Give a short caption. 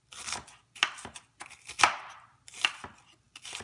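Kitchen knife chopping an onion on a wooden cutting board.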